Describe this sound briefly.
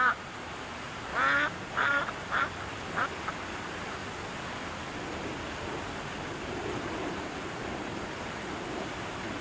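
A duck quacking in short runs of several quick quacks, about six runs with long gaps between them, over a steady background noise.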